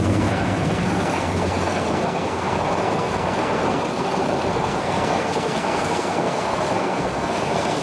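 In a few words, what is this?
train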